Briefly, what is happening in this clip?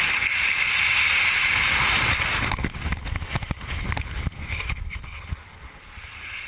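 Freefall wind rushing loudly over the microphone.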